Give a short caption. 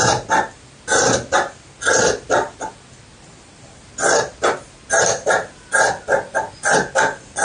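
Large steel dressmaker's shears cutting through lining fabric on a table.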